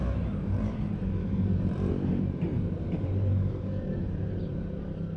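A motor vehicle's engine running close by in the street: a steady low engine hum, a little louder around one and a half to three seconds in.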